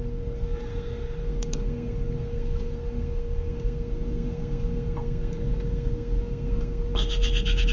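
Steady electrical hum holding a single tone over a low rumble. About six and a half seconds in, a rapid high rattling noise starts.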